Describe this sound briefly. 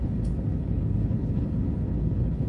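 Jet airliner cabin noise heard from a window seat over the wing: a steady engine and airflow rumble with a faint steady hum during the climb after take-off.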